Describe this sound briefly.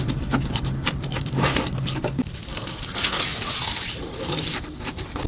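Close-miked crunching and chewing of red crumb-coated fried food, bites and chews overlapping densely over a low background hum.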